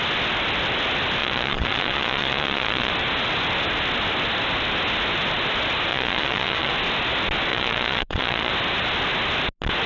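Loud, steady static hiss, an even noise with no voices heard through it. Near the end it cuts out briefly to silence a few times.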